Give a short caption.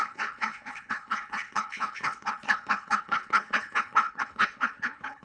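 Firecrackers exploding in water beside a Lego submarine.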